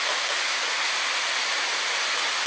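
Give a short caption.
A hammer driving nails into wooden boards.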